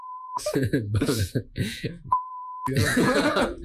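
Two censor bleeps, each a steady half-second tone, one at the start and one just past two seconds in, laid over a bleeped-out remark. Laughter runs between and after them.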